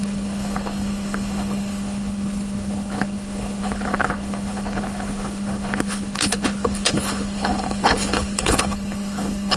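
Sped-up technical drawing: drawing instruments (compass, set square, pencil) clicking and tapping on paper and board over a steady low hum, the clicks sparse at first and coming thick and fast in the second half.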